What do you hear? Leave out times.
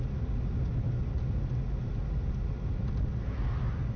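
Steady low rumble of a car driving on a country road, heard from inside the cabin.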